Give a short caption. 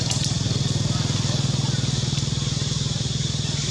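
A motor vehicle's engine passing by.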